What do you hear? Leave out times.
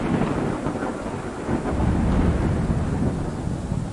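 Thunder: a short crack.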